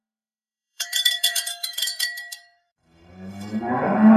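A cowbell clanking in a quick run of strikes for about a second and a half, then a cow mooing once, a long low call that swells and fades.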